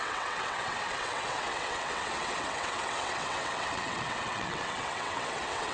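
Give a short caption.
Long freight train of hopper wagons rolling past at speed: a steady loud rolling rush with a high whine from the wheels.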